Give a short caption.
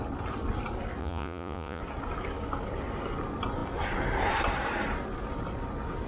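Delfast electric bike rolling along a gravel trail: steady tyre-on-gravel and wind noise, with sharp ticks from the bike.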